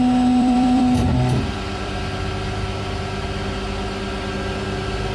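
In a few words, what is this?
3D printer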